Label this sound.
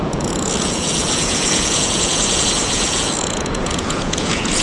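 fishing reel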